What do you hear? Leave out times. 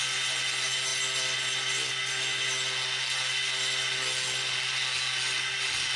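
Dremel rotary tool running steadily with a ball-shaped diamond burr, grinding against the exhaust port edge of a Huztl 372XP clone chainsaw cylinder: a steady high-pitched whine with a grinding hiss. It is nicking a small bevel around the port edge so the piston rings don't hook.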